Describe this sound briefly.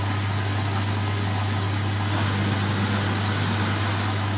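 Hoover Dynamic washing machine in its wash phase, the drum turning a wet load of clothes in water. A steady low hum over even noise, with no clear thuds.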